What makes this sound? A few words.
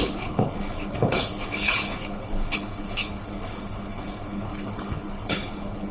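spoon and bowl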